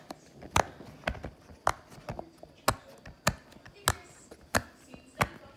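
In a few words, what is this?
pop-it toy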